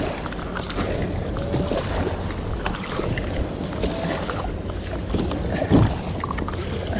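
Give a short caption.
Steady wind rumbling on the microphone over sea water around a fishing kayak, with faint voices in the distance.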